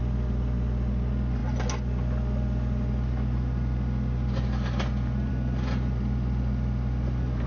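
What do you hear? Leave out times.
Kubota U27-4 mini excavator's diesel engine running.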